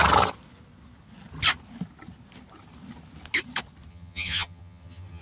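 A horse snorting, blowing hard through its nostrils: a half-second snort at the start and a shorter one about four seconds in, with a few sharp clicks between.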